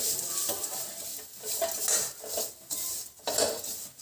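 Perforated steel spatula scraping and clinking against a steel kadhai while stirring grated dried coconut as it dry-roasts, with a few sharp clinks, the loudest about two seconds in and again a second and a half later.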